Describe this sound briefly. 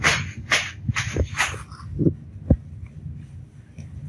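Rustling of leaves and fruit being handled by hand while flowers are pushed into a fruit arrangement: several short rustles with a few soft low knocks between them.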